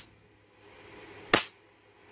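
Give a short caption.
High-voltage sparks snapping across a gap of about 3 mm between the two output leads of a bug zapper racket's voltage-tripler circuit.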